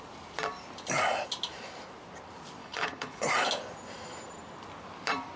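A man breathing hard through heavy rows on an outdoor chest-supported row machine. There are three repetitions about two and a half seconds apart, each a sharp clack from the machine followed by a forceful exhale.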